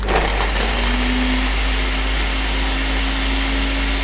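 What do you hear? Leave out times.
Electric mini food chopper grinding garlic and ginger.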